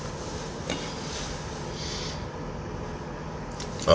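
Soft rubbing of a towel drying the face over a steady hiss, with one light click about a second in.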